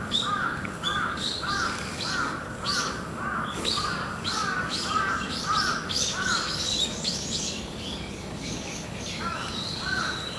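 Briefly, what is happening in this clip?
Wild birds calling.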